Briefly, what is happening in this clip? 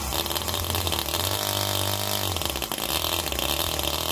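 Miniature OKMO R30 Harley-Davidson Panhead V-twin petrol engine, warm, catching at once on a hand flick of the flywheel and running steadily.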